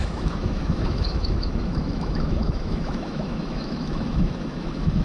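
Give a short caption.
Wind rumbling on the microphone over the steady wash of surf on a sea beach, with a few faint clicks.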